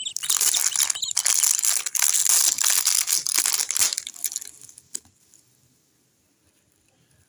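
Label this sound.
plastic wrapper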